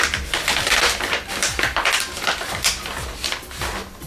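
Plastic vacuum-sealer bag crinkling and rustling in irregular crackles as brisket is pushed into it by gloved hands, thinning out near the end.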